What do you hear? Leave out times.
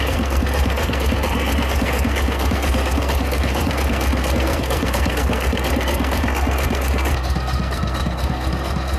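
Single-cylinder diesel engine of a công nông farm truck running steadily, with a fast, even beat of firing strokes.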